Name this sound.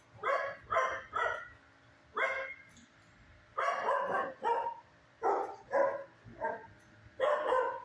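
dog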